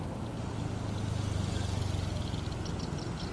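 A steady low mechanical rumble with a hum, as of a motor running.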